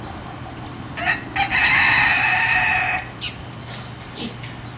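A rooster crowing once, starting about a second in: two short notes, then a long held note of about a second and a half. A few short, high bird chirps sound around it.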